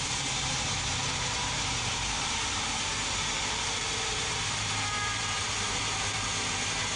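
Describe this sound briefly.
Large sawmill band saw running and cutting lengthwise through a big mahogany log: a steady motor hum under the continuous hiss of the blade in the wood.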